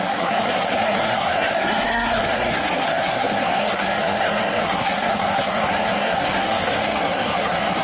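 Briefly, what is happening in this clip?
A 1982 Peterbilt 362 semi truck's six-cylinder diesel engine idling steadily.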